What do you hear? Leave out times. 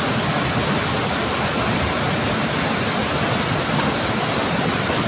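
Steady rushing of river water pouring over a low concrete weir.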